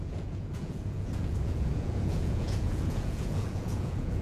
Olsztyn, Pociąg - Inside train passing through Olsztyn
Short trip from Central Station to West Station inside Olsztyn city.
Olsztyn, Poland, 10 November 2008